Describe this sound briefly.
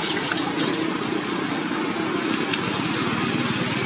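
Steady outdoor background hum.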